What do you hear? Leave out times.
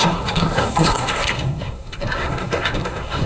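Loose wiring being pushed and pulled through a hole under a car's metal dashboard: faint rustling and scraping of the wires against the dash, with a few light knocks.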